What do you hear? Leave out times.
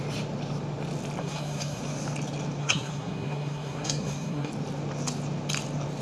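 Close-up eating sounds: a man chewing and smacking while mixing rice by hand on a metal plate, with scattered sharp clicks over a steady low hum.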